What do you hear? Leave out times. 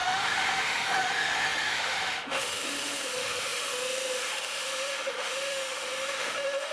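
Cordless drill driving a hole saw up through a wooden panel.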